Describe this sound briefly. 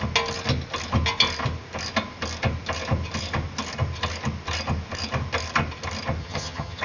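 Ratchet wrench clicking in a steady run of rapid clicks as it is worked back and forth on a socket, spinning out a broken steel bolt, welded to a nut, that is backing out of an aluminum carrier.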